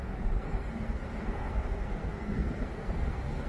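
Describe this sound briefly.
Steady low road rumble and engine noise of a car driving along at speed.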